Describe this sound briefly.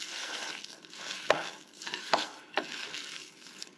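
Two silicone spatulas stirring and scraping a thick, sticky batter of crushed vanilla wafers and pecans in a glass bowl, a wet, gritty churning. A few sharp knocks stand out.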